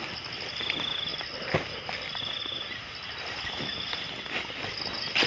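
Night insect chorus: a steady high buzz, with a shorter pulsed trill coming back about every second and a half. Scattered rustles and light knocks of movement through wet grass, with a louder rustle near the end.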